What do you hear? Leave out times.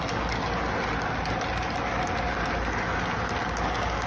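Electric model train running on its track: a steady motor hum and rolling rumble with many light clicks from the wheels on the rails.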